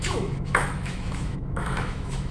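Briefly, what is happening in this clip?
Table tennis ball clicking back and forth off paddles and table in quick rallies.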